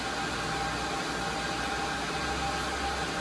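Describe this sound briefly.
Steady whir of cooling fans from rack-mounted network switches and servers running, with a faint steady whine. A few low bumps from the fiber patch cables being handled and plugged in now and then.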